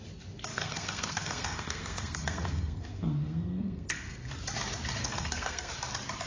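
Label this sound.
baby bottle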